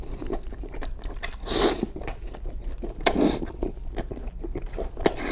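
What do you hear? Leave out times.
A person biting and chewing soft, fatty braised pig's head meat close to a clip-on microphone, with wet mouth sounds in irregular bursts.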